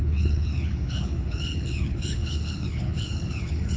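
Birds calling in a quick run of short, arching chirps, about three a second, over a steady low rumble.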